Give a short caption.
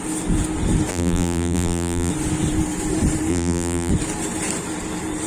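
Biscuit packets and cardboard boxes being handled and packed, with small knocks and rustles, over a steady hum.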